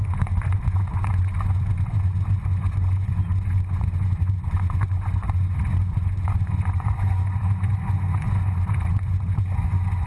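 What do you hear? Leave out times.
Mountain bike rolling fast down a rough dirt and stone trail, heard through a bike-mounted action camera: a steady low rumble of wind and vibration on the microphone, with occasional clatter as the bike goes over stones.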